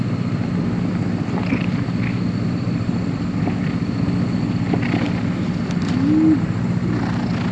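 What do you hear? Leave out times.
A tabby cat purring steadily as it is stroked on a lap.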